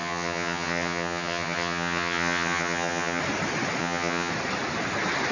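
Ocean surf breaking and washing up the shallows in a steady rush, swelling a little around the middle.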